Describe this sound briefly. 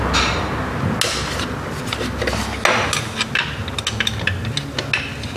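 A 13 mm wrench and other hand tools clinking on metal as the timing-belt tensioner pulley bolt is undone.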